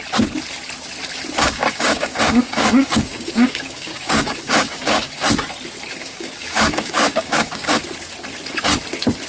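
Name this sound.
scraping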